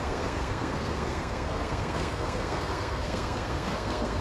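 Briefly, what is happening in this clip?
Shallow river water rushing steadily over rocks in a riffle, an even wash of flowing water.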